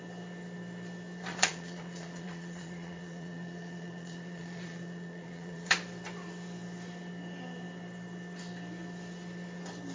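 Steady low hum of a running appliance, with a few sharp clicks of a fork against the bagels and wooden cutting board as apple slices are laid on. There are two single clicks about one and a half and five and a half seconds in, and a quick run of small clicks near the end.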